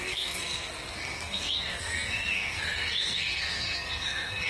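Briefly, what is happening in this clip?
Dense outdoor chorus of birdsong: many birds giving short, quick chirps and trills over and over, over a steady background hiss.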